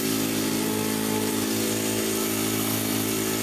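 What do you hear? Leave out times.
Petrol push lawn mower engine running steadily at a constant governed speed while mowing long grass.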